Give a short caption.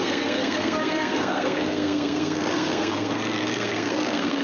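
Engine of a lifted mud-bog truck revving up and down repeatedly, mixed with people talking.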